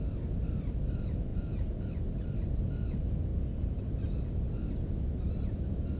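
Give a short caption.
A steady low rumble runs throughout.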